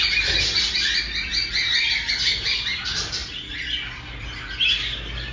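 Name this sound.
cockatiel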